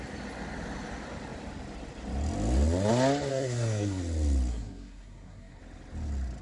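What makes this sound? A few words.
car exhaust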